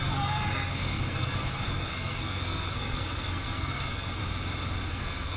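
Side-by-side UTVs driving slowly past in a line, their engines running steadily with a low, even hum.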